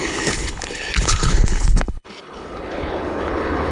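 Footsteps and rustling through dense mountain scrub, with knocks and rumbles of handling on the microphone about a second in. After a brief break, a vehicle on the mountain-pass road, growing steadily louder.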